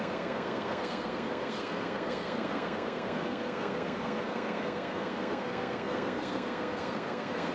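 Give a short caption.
Carrier 5H-120 twelve-cylinder open-drive reciprocating refrigeration compressor running in a ship's machinery space: loud, steady mechanical noise with a steady hum, and a few faint ticks now and then.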